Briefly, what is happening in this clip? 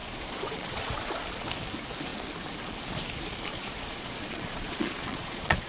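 A pan of squid sauté with tomatoes and peppers sizzling and simmering steadily, with a few sharp pops and clicks.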